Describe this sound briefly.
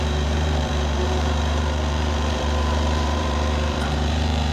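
Kubota diesel engine of a 2004 Bobcat 463 skid steer running steadily as the machine drives and maneuvers.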